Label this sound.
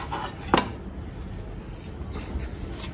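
knife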